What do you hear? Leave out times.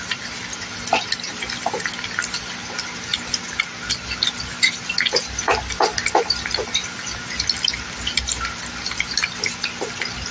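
Cat eating wet chicken pâté: faint, irregular wet smacking and clicking of its mouth and tongue.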